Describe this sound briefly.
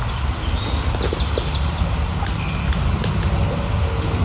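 Riverbank ambience.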